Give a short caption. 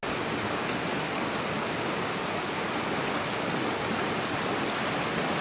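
Steady running of a trout river's water, an even rushing noise with no distinct events.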